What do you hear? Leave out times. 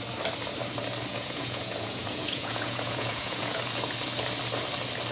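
Potato-stuffed puris deep-frying in hot oil.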